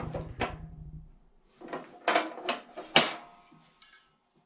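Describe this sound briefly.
Plastic-cased portable propane heater being handled on a wooden table: a series of clunks and knocks as it is shifted and tipped up.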